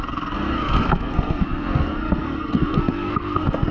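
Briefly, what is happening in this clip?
Husqvarna FE350's four-stroke single-cylinder engine being ridden off-road, its pitch rising and falling as the throttle is worked, with many knocks and rattles throughout.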